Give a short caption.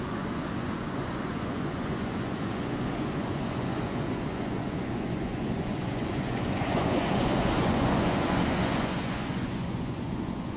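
Ocean surf: a steady wash of waves.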